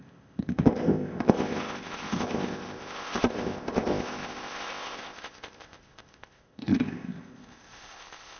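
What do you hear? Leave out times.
Category 3 combination Roman candle firing.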